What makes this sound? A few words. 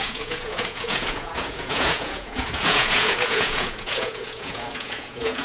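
packing paper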